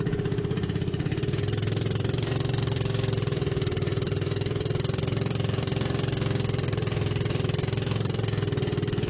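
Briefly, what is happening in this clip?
Small outrigger fishing boat's engine running steadily at a constant pitch.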